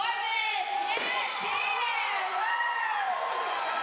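Loud cheering and shouting from a crowd of young voices, with long high-pitched screams that rise and fall about once a second.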